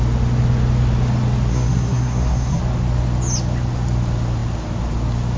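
A steady low hum runs throughout. A single short, falling bird chirp comes about three seconds in.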